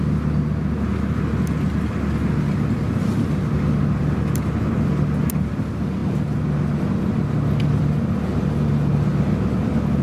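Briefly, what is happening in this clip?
Bus cruising on a highway, heard from inside the cabin: a steady engine drone and road noise.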